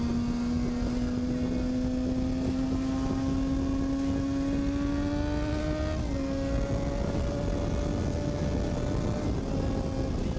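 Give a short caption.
Kawasaki Ninja ZX-6R's inline-four engine running at steady highway speed.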